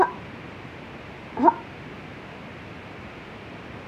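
A dog yipping twice: two short, high yelps about a second and a half apart, the second sweeping sharply up in pitch.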